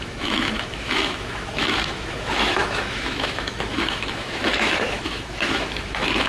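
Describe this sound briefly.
Someone chewing crispy fried chicken skin snack.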